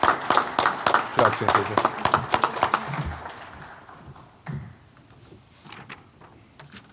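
Clapping from a small group, the individual claps distinct, dying away about three seconds in; a few faint knocks follow.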